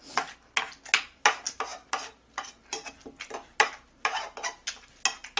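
A spoon scraping and clinking against a black frying pan, about three strokes a second, scooping up the jjapaghetti noodles left in it.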